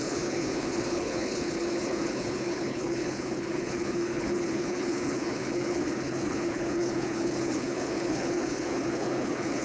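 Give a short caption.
Jet airliner's General Electric GEnx-1B turbofans running steadily at low taxi thrust on a Boeing 787-8, a continuous engine hum and rush with no change in level.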